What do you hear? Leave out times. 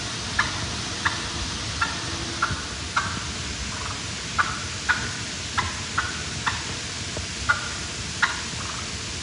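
Wild turkeys clucking.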